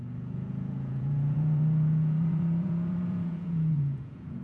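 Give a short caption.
Car engine accelerating.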